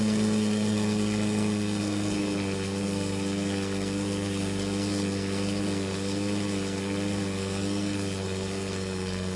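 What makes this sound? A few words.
car engine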